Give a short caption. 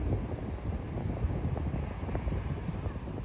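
Surf breaking and washing up on a sandy beach, mixed with wind buffeting the microphone.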